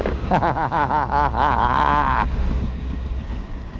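Triumph Speed Triple's three-cylinder engine running on the move, with wind and road noise. From about half a second in, a wavering, warbling pitched sound rides over it for about two seconds and cuts off abruptly.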